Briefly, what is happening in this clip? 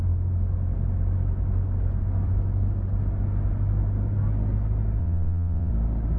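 A Philippine jeepney's diesel engine running steadily with a deep, even drone, along with road noise, heard from the front of the cab while the jeepney drives.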